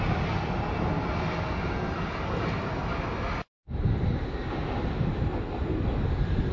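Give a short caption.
Wuppertal Schwebebahn suspended monorail train running along its overhead track.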